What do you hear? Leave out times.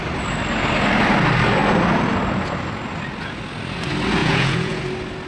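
Passing road traffic.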